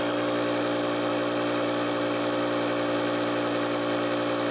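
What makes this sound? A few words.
air compressor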